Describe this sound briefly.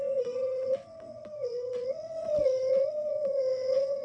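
An animal's long, wavering cry from a compilation clip played through a laptop speaker.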